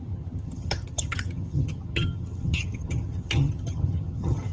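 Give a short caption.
Eggs tapped with a knife and cracked open over a glass bowl.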